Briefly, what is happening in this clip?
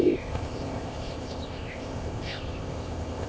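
Wild birds chirping.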